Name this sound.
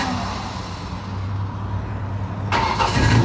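car starter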